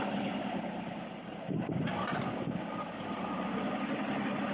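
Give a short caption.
Bucyrus-Erie 10-B cable excavator running steadily as it works a digging cycle.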